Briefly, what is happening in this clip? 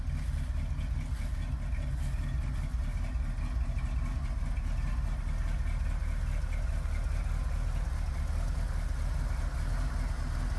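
A 1967 Kaiser Jeep M715 military truck's engine idling steadily with a low, even rumble.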